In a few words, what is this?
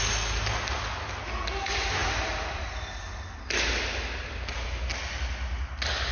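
footsteps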